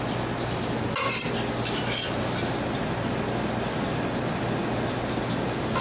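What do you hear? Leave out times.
Beef patties, onions and French toast frying in stainless steel pans on a gas range, a steady sizzle.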